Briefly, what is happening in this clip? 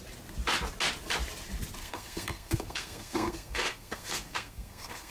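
Kittens scrambling and clawing in a cardboard box: irregular scratches, scrapes and light knocks of paws and claws on cardboard.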